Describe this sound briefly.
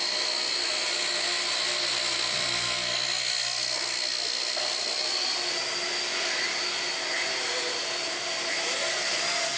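Blade Nano CP X micro RC helicopter's electric motor and rotor whining steadily in flight, the pitch wavering slightly as it hovers and moves.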